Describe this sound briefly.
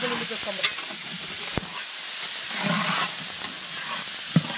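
Raw duck pieces sizzling in hot oil with fried onions in a large metal pot, while a metal ladle stirs and scrapes them around; the meat is searing in the oil.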